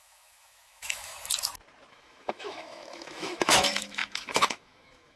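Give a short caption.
A car tyre rolling over and crushing objects: cracking, crunching and breaking of plastic and squashing of soft things. It comes in about nine separate short bursts divided by silences, some with sharp loud cracks.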